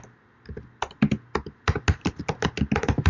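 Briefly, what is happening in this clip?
Typing on a computer keyboard.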